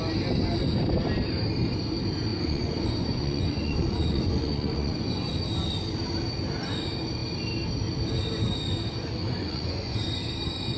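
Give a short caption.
Indian Railways express coaches rolling slowly into a station, their wheels squealing under braking in steady high-pitched tones over a low running rumble.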